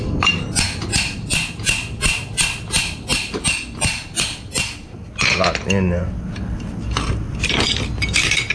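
Ratchet wrench clicking in a steady rhythm, about three clicks a second for some five seconds, as the nut on a new tie rod end is tightened. Then a few brief bursts of handling noise.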